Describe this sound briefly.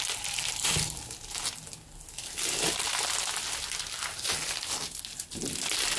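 Crunchy floam, slime packed with foam beads, being squeezed, pulled and kneaded by hand, giving a dense crackling crunch.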